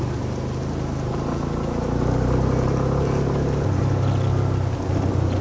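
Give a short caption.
Yamaha YBR250's single-cylinder four-stroke engine running under way as the motorcycle is ridden along a dirt track. The engine note shifts up and down several times as the throttle changes.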